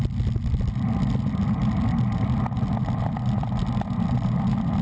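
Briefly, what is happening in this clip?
Wind buffeting a bicycle-mounted action camera's microphone at racing speed: a loud, steady low rumble.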